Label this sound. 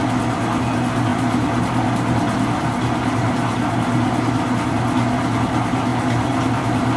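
stand mixer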